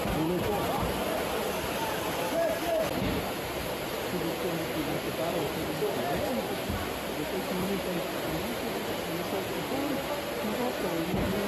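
Heavy rain falling steadily, a constant hiss, with faint voices of nearby spectators talking underneath.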